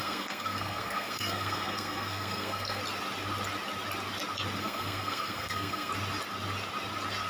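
Metal spoon clicking against a plate a few times while scooping chewy cilor and egg macaroni, with quiet chewing, over a steady low hum.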